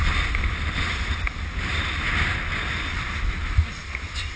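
Runners of a wooden krňačka sled sliding and scraping over packed snow on a downhill run: a steady hiss over a low rumble of wind on the microphone, with a couple of light knocks from the sled frame.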